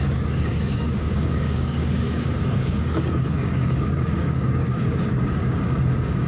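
Steady road noise of a car driving on a wet motorway, heard inside the cabin: a low engine and drivetrain hum under the hiss of tyres on wet asphalt.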